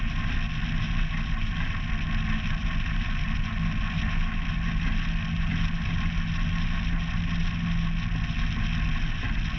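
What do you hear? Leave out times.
ATV engine running steadily while riding along a gravel road, its pitch holding even.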